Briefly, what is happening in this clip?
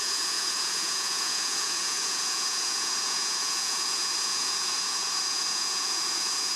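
Blackburn Buccaneer's twin Rolls-Royce Spey turbofans running steadily on a ground engine run: a loud, steady high-pitched whine over a constant rushing roar.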